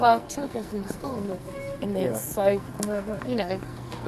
Efford Walk Two: About flats on Torridge Way - About flats on Torridge Way
24 September 2010, 17:27